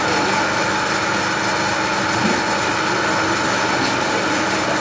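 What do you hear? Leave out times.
Steady hum of running machinery, with several held tones and no change in level.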